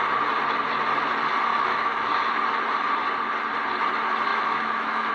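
A Jeep driving steadily at speed on smooth pavement: a constant drone of tyre and wind noise with a steady engine hum underneath, picked up by a camera mounted low on the outside of the vehicle.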